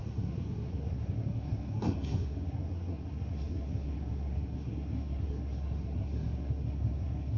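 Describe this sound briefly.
Inside a NABI 40-foot transit bus: its Cummins ISL9 inline-six diesel engine running steadily. Cabin rattles click over the engine.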